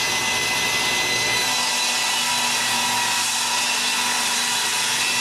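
Table saw ripping a board lengthwise, blade cutting steadily through the wood, with a low steady tone joining in about one and a half seconds in. Released stresses in the board are pinching the kerf closed behind the blade, and the splitter holds it off the blade.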